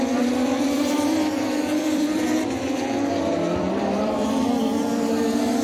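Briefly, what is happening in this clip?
Several racing motorcycle engines revving hard and passing. Overlapping engine notes rise and fall in pitch as the bikes accelerate, shift and brake through the corners.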